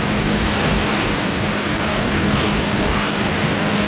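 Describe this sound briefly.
Steady rushing noise of airflow in flight, with a low, even drone underneath that wavers slightly in pitch.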